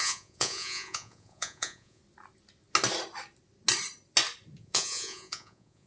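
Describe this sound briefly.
Perforated steel skimmer clinking and scraping against a metal kadai and a small steel plate as fried cashews are scooped out of the ghee and tipped onto the plate: repeated, irregular clatters with quiet gaps between them.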